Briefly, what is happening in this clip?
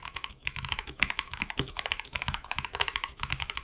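Fast, continuous typing on a KBD67 Lite R2 mechanical keyboard fitted with lubed Cherry MX Black linear switches and PBT Cherry-profile keycaps: a dense clatter of key presses and bottom-outs, with a few brief pauses.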